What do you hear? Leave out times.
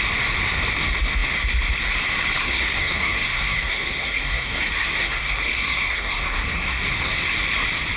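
Water rushing past the hulls of a Hobie 21SE catamaran under sail, with wind on the microphone; a steady hiss.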